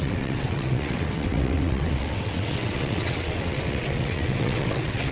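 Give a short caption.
Steady low rumble of a vehicle engine running, with general street noise.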